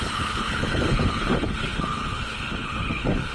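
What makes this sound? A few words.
bulldozer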